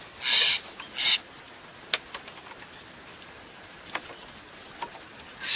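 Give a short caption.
Small songbirds calling in short harsh notes.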